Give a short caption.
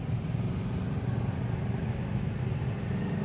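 Steady low outdoor rumble.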